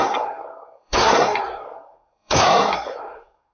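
Three shots from a Ruger Security-9 Compact 9 mm pistol, a little over a second apart, each followed by a fading echo.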